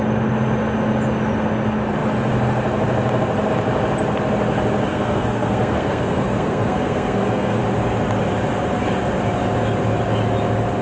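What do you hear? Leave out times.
Scania 164L 580's V8 diesel engine running steadily, heard from inside the cab on a downhill run, its pitch slowly falling over the stretch.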